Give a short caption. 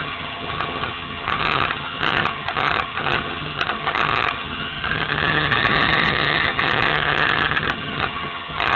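Onboard sound of a Team Associated TC4 1/10-scale RC touring car racing: its electric motor and gears whine, gliding up and down in pitch with speed, over a steady rush of drivetrain and tyre noise.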